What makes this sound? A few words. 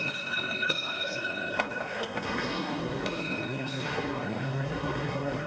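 fire siren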